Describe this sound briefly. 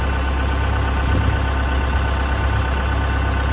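Heavy engine running steadily with a deep hum.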